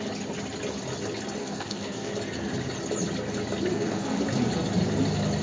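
Steady rushing of water, growing a little louder about two and a half seconds in and cutting off suddenly near the end.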